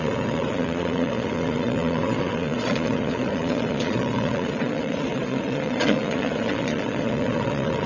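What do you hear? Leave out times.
Diesel engine of a JCB 3DX backhoe loader running steadily at a constant speed, with a few faint clicks over it.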